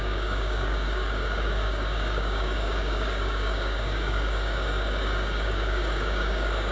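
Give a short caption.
Viper 150 motorcycle running at a steady cruising speed, engine note holding even with no change in revs, under steady wind rumble on the bike-mounted microphone.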